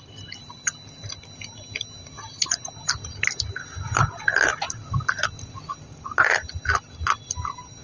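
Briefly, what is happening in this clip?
Close-miked chewing and wet mouth clicks of a person eating.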